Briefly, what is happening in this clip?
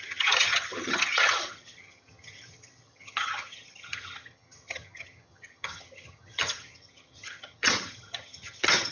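R for Rabbit Chocolate Ride stroller's frame and plastic wheel units being handled and fitted together: irregular clicks, knocks and rattles of plastic and metal parts, with short rustling in between and a few sharper clicks.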